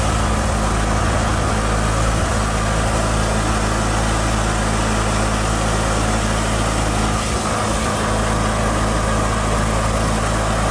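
Murray riding mower's engine running steadily at full throttle as the mower drives along.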